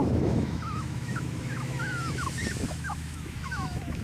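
Puppies whimpering: a string of short, high squeaks, about ten, scattered through, during rough play with a bigger dog that mouths at their necks.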